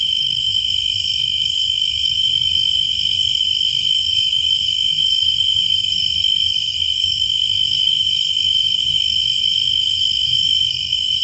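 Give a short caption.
Steady, unbroken chorus of insects such as crickets, a high continuous trill with no breaks, over a faint low hum.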